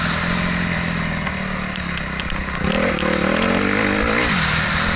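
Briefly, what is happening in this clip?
Motocross bike engine heard from a camera on the bike, revving hard and easing off again and again as it is ridden round the track. Scattered sharp knocks and clatter run through it.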